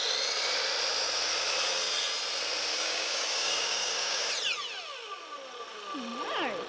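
Electric compound miter saw (chop saw) switched on with a sudden start, its whine rising as the blade spins up. It cuts an angled end through a wooden board with a steady whine, then the pitch falls away as the trigger is released and the blade spins down, about four seconds in.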